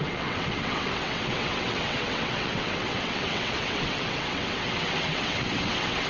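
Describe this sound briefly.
Storm wind gusting to about 50 mph with heavy rain, an even noise loud on the microphone. After a cut the rain is quieter.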